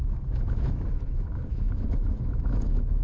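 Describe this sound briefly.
Vehicle driving on a forest road.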